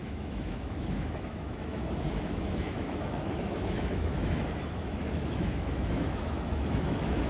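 Freight train's autorack cars rolling past: steel wheels on the rails making a loud, steady rolling noise with faint repeated clicks.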